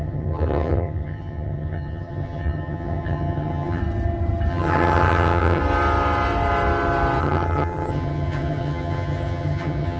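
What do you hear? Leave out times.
Diesel locomotive air horn in a rail yard.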